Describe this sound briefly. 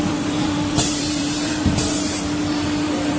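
Three-spindle CNC wood router running, its spindle motor humming steadily while the bit cuts the board.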